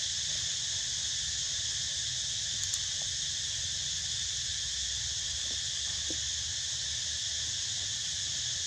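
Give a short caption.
Steady chorus of forest insects, several high buzzing pitches held without a break, over a low rumble.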